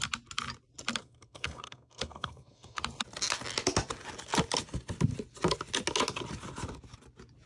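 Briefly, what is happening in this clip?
Plastic pistol grip and receiver parts of a KWA M4 airsoft rifle being handled and fitted.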